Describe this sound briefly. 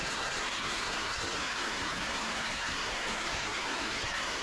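Steady rush of flowing river water, an even, unbroken hiss.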